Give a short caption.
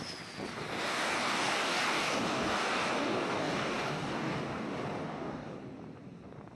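Carrier jet engines at high power on a flight deck, in several cut-together shots.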